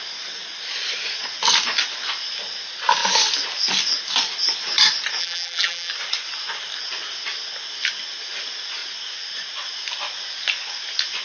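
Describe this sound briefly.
A steel spoon scraping and clinking against a stainless steel bowl and plate while puffed rice is mixed, giving many sharp metallic clinks.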